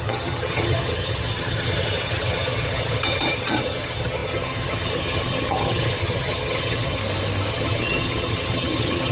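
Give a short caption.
Raw mutton pieces sizzling in hot fried masala in an aluminium pressure cooker while a wooden spatula stirs them.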